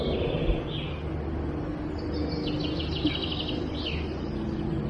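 Woodland birds chirping, with a short trill about three seconds in, over the steady low drone of motorcycles in the distance.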